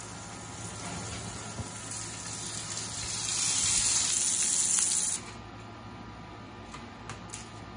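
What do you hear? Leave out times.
Broiled lobster tails and garlic-herb butter sizzling on a hot sheet pan as it comes out of the oven, growing louder.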